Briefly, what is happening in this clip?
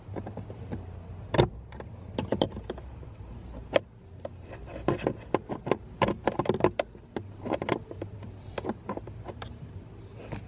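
Irregular metallic clicks and clinks of an adjustable wrench working a small, tight screw under a car's dashboard, at times several in quick succession, over a low steady hum.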